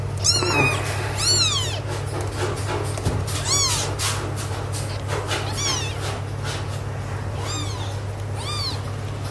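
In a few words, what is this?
kitten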